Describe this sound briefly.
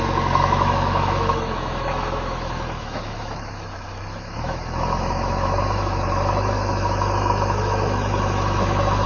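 JCB backhoe loader's diesel engine running steadily as the machine works its front bucket through loose soil, its note dipping briefly a few times.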